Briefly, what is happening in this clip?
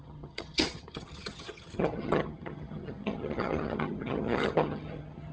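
Cardboard box being opened by hand: scraping and rustling of cardboard as the outer box is worked off its inner tray, with several sharp taps and knocks.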